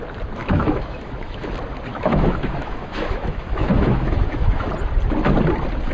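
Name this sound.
water lapping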